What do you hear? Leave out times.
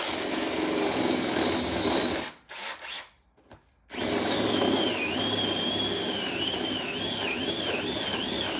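Cordless drill boring a pilot hole into the wall.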